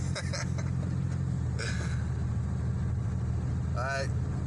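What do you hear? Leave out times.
Steady low drone of a truck driving on a dirt road, heard from inside the cab: engine and tyre noise.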